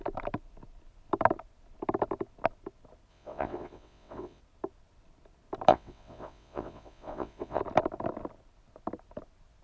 Vyžuonos, Lithuania, lonely reed
Vtzuonos botanical reserve. Lonely dried reed recorded with a pair of contact mics
Utenos apskritis, Lietuva, 10 April